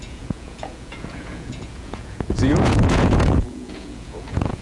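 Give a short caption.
Clip-on lapel microphone being handled and rubbed against a shirt.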